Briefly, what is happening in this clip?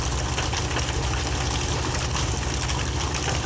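A fishing boat's diesel engine running steadily at a low, even drone.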